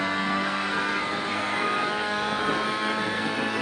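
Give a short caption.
Citroën C4 WRC rally car's turbocharged four-cylinder engine at full throttle, heard from inside the cockpit, its pitch climbing slowly as the car accelerates along a fast flat-out stretch.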